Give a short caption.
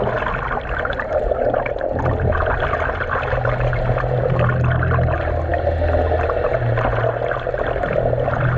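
Underwater water noise picked up by a submerged GoPro in its housing: a continuous muffled rushing and gurgling.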